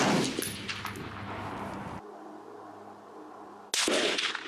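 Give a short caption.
Two shots from a Springfield M1A SOCOM rifle in 7.62×51 mm (.308) fired over iron sights.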